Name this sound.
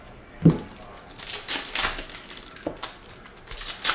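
trading cards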